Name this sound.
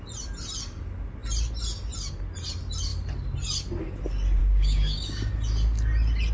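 bird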